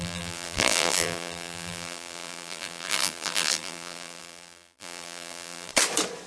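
Shrouded Brocock Sniper XR .22 PCP air rifle firing twice, a sharp crack about half a second in and again about five and a half seconds in, each followed quickly by a fainter click. In between come two lighter metallic clicks from the side-lever cocking.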